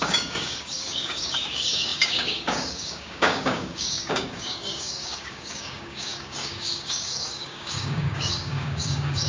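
Sparrow nestlings giving thin, high cheeps as the parent feeds them, over irregular clicks and rustles of the adult's bill and the dry-grass nest. A low hum comes in about eight seconds in.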